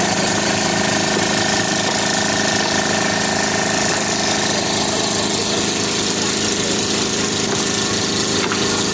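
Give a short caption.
An engine running steadily at constant speed, with people's voices in the background.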